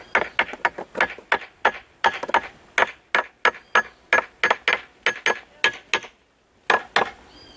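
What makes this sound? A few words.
hammer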